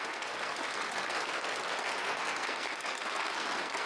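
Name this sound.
train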